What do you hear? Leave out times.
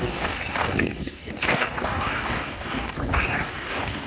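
Mountain bike ridden fast down a dirt singletrack: wind buffeting the microphone over the rumble of tyres on dirt, with rattles and knocks from the bike over bumps.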